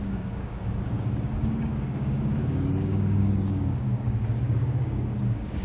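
Low, steady engine rumble with a hum that wavers slightly in pitch, dropping away near the end.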